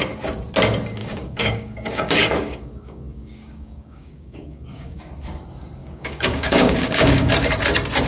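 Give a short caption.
Edible-nest swiftlets chattering and clicking in dense runs.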